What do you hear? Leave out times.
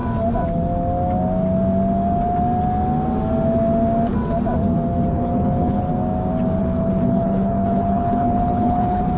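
Honda Civic Type R (FL5) 2.0-litre turbocharged four-cylinder heard from inside the cabin on a standing-start launch.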